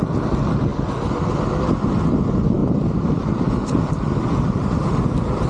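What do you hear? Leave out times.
Onewheel GT rolling over asphalt.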